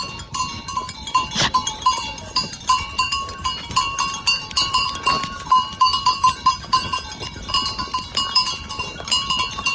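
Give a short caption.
A herd of goats on the move, bleating.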